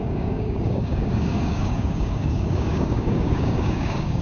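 Jet engines of a Boeing 747 freighter passing low overhead on landing approach: a deep roar that swells, with a rushing hiss building in after about a second.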